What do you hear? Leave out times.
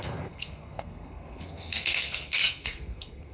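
Kitchen tap running into a stainless-steel sink, water splashing over produce being rinsed, in loud stretches that stop and start.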